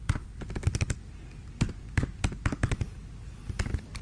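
Typing on a computer keyboard: an irregular run of key clicks, some struck harder than others.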